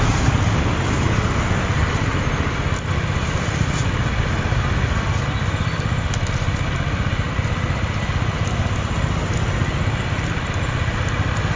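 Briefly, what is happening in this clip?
Steady roadside street noise with engines running, plus light crackling and ticking from pork skewers grilling over a charcoal fire.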